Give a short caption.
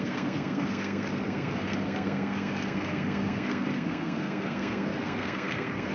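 Kalsi KMC-7000 chain-feeder thread book sewing machine running: a dense, rapid mechanical clatter of the sewing head over a steady motor hum.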